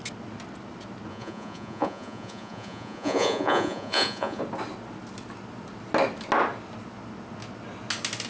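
Machined aluminium parts being handled and set down on a wooden benchtop: scattered knocks and clinks, with two sharp knocks about two-thirds of the way through and a few light clinks near the end.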